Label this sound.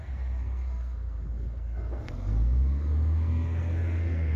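rumble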